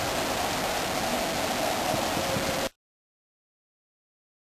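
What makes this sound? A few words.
background noise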